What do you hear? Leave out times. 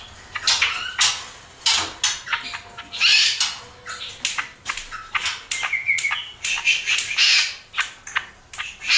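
Caged cucak kombo, a spiderhunter, calling in short chirps and squawks scattered among many sharp ticks.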